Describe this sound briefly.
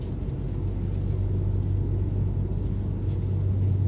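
Steady rumble and low hum inside the carriage of an Electrostar electric train running at speed.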